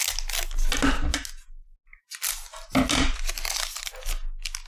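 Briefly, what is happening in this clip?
Foil trading-card pack wrapper crinkling and tearing as it is cut open with scissors and pulled apart, in several short rustling bursts with brief pauses between.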